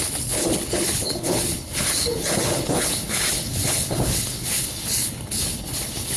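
Stick broom (walis tingting) sweeping dry leaves and ash across rocky ground, brisk scratchy strokes about three a second.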